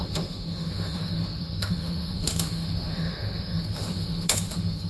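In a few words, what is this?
wire handling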